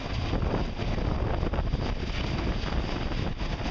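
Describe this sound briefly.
EF-5 tornado winds blowing hard: a loud, steady rush with wind buffeting the microphone.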